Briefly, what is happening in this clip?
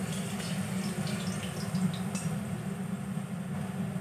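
Potato pieces sizzling as they fry in hot oil in an aluminium kadai.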